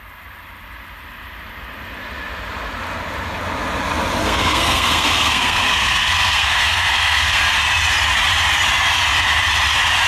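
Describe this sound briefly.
SNCF electric locomotive hauling a rake of passenger coaches past at speed.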